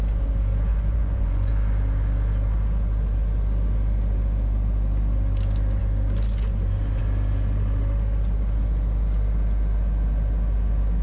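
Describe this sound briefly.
Diesel engine of a John Deere 60G mini excavator running steadily, with a few sharp knocks.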